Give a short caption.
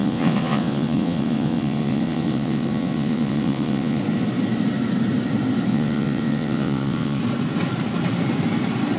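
Steady low rumble of a vehicle driving over a rough hay field, heard from inside its cab.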